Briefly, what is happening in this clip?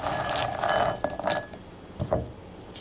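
Cacao beans dropping and clattering onto a metal chocolate-bar mould, the metal ringing under them: a clattering spell, a single knock.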